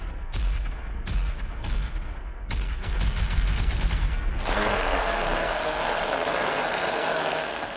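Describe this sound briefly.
Slowed-down combustion of a small see-through Wankel rotary engine.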